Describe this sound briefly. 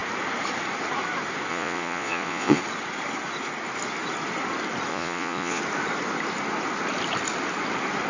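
Shallow water lapping and rippling over a sandy bottom, a steady wash.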